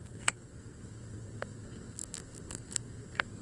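A hamster gnawing and chewing food held at its mouth: a scatter of sharp, irregular little clicks and crunches.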